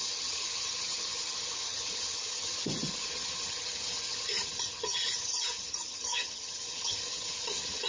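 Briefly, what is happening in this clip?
Sliced onions frying in hot oil in a stainless steel pot: a steady sizzle starting as they hit the oil.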